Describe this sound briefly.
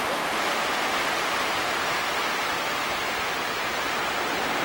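Sea surf.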